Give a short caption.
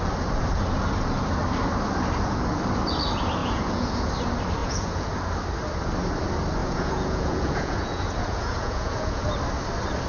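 Outdoor ambience of wind through coconut palms.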